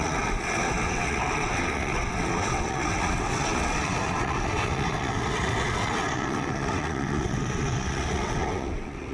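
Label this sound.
jet engine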